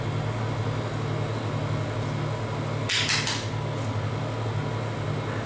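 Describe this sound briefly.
Steady low hum of a rolled-ice-cream machine's refrigerated cold plate running, with a few short sharp taps and clicks scattered through it.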